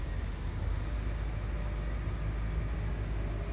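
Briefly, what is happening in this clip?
First-generation Mazda MX-5 Miata's four-cylinder engine running low and steady as the car rolls slowly past.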